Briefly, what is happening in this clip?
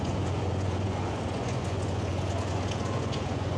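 Motorbike engine running steadily while riding, with wind noise on the microphone.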